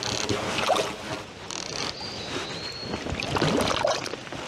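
Shallow creek water splashing and sloshing as a small brook trout is brought in and landed by hand, the splashing strongest a little before the end.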